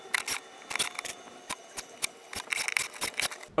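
Cordless drill driving screws into wooden wall slats: a faint steady whine under a run of irregular sharp clicks and knocks.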